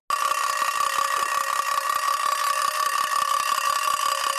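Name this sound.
tone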